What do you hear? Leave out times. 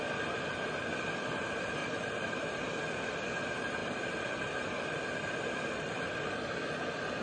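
MAPP gas hand torch burning with a steady rushing noise while it heats a copper pipe joint for soft soldering.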